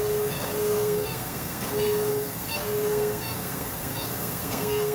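Surgical CO2 laser firing at an eardrum, its emission tone sounding as five half-second mid-pitched beeps, about one a second with a longer pause before the last, over a steady hiss.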